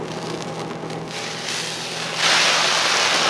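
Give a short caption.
Okonomiyaki sizzling on a hot teppan griddle.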